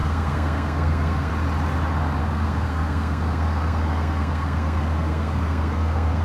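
Cummins N14+ inline-six diesel of a Volvo VNL42T truck idling steadily, a low, even hum.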